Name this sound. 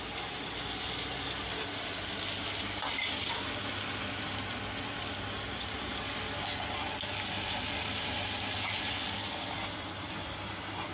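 frying food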